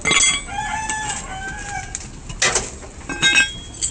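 A rooster crowing once, one drawn-out call lasting under two seconds. Around it are sharp clinks of metal tools: a loud one just before the crow and two softer ones after it.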